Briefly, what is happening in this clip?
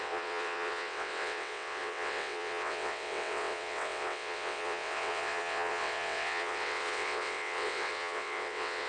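Car driving on a highway, heard from inside the cabin: steady road and engine noise.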